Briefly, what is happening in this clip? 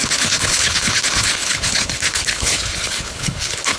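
Leatherman Surge multitool saw blade cutting through a birch log by hand, a steady run of quick back-and-forth rasping strokes.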